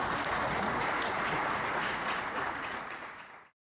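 Audience applause after a live jazz number, dense hand-clapping that slowly fades and is then cut off abruptly near the end.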